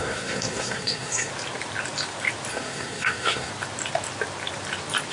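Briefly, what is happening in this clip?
A cat chewing its food: a run of small, irregular, crisp clicks and crunches.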